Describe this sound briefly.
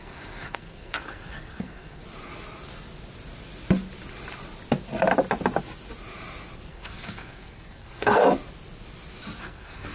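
Handling noise: scattered taps and clicks with short rubbing and scraping sounds.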